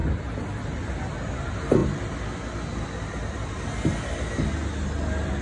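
White leather sneakers knocking and scuffing softly against a footrest and wooden floor as sock feet slip in and out of them: a handful of short taps, the sharpest about one and a half seconds in. A steady low rumble runs underneath.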